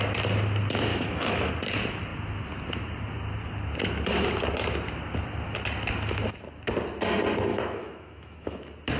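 Scattered knocks and taps of metal parts being handled and fitted together, as a seat is test-fitted on a freshly welded seat-frame bracket, over a low steady hum that stops about six and a half seconds in.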